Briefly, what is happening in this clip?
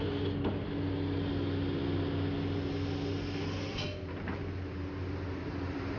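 Tracked log processor running steadily, its diesel engine and hydraulics under load as the processing head feeds and cuts a log to length.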